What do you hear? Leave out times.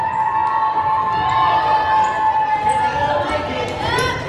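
Volleyball gym sounds: players' voices calling out with sharp knocks of a ball being hit or bounced on the hard floor.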